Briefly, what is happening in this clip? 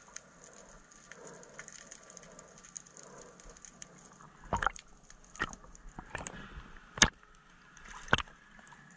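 Underwater sound heard through a diving camera: soft pulsing water movement.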